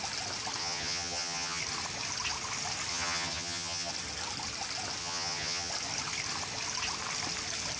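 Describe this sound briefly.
Water from a garden pond's stream trickling steadily.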